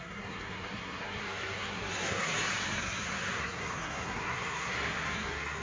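Street traffic, with motor scooters passing on the road alongside: a steady engine hum under a wash of road noise that grows louder about two seconds in.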